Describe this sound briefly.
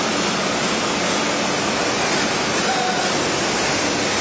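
Veneer splicer machine running: a loud, steady mechanical noise with a faint low hum beneath it.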